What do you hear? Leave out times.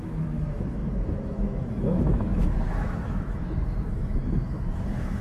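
A vehicle engine accelerating.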